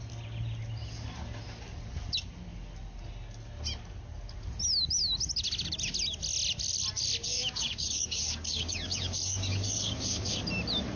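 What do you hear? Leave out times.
Caged songbird singing in two long bouts of rapid, high twittering notes.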